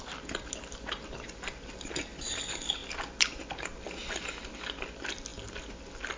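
Close-miked chewing of baked beans and other cooked breakfast food, with irregular small clicks of forks against a plate.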